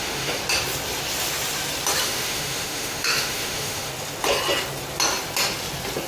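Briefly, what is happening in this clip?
Steel spoon scraping and clinking against a stainless steel kadai while scooping fried vegetables into a steel mixer-grinder jar.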